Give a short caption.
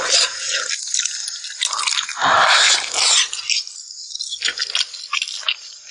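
A person chewing and gnawing on spicy braised beef spine, in close-up: irregular wet smacks and crunches.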